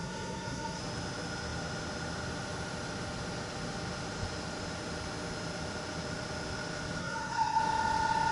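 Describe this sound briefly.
Gildemeister CTX CNC lathe running with a steady machine hum while its insert tool turns a metal bar.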